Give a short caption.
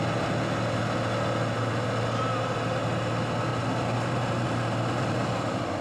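Tatra 815 trial truck's diesel engine running under load as the truck crawls slowly through deep mud, a steady drone.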